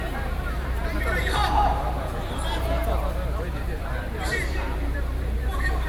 Xinyi Rd - Protest
Protest against the government, A noncommissioned officer's death, Sony PCM D50 + Soundman OKM II
3 August 2013, 20:38